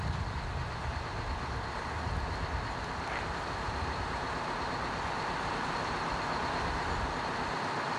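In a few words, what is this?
fire truck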